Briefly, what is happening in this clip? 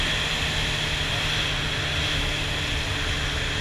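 Sportbike engine running steadily at low revs under heavy wind and road rush on the bike-mounted camera's microphone.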